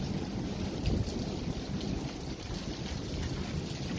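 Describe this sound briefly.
Strong gusty wind with rain during a spring storm. The wind buffets the microphone as a low rumble under a steady rushing hiss.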